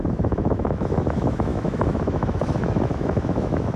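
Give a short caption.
Loud, steady rumbling rush of moving air buffeting the microphone, fluttering rapidly and unchanged throughout.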